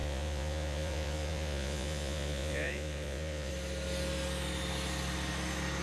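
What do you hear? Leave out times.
Prochem Performer 405 truck-mount carpet-cleaning machine running steadily.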